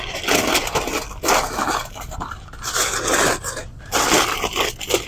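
Aluminium foil being crumpled, folded and crimped shut by hand into a tight packet, crinkling and crunching in irregular bursts.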